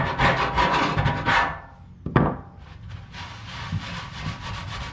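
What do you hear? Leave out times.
A hand scraper drags over the bitumen underseal on a steel inner fender panel in quick repeated strokes, working the turpentine-softened coating.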